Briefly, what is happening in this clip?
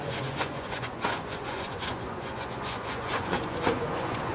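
Aerosol cleaner hissing from a spray can with an extension straw, washing old gear oil off a rear differential housing.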